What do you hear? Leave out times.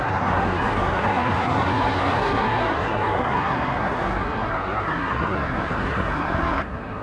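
Steady rushing roar of a Boeing 777-300ER's GE90-115B jet engines as the airliner comes in on final approach, with a low hum beneath.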